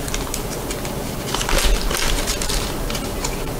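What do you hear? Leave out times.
Hands opening a cardboard trading-card box and handling a black plastic sleeve holding a graded card slab.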